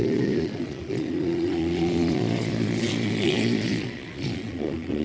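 A motor vehicle engine running nearby, its pitch dipping briefly near the start and then holding fairly steady.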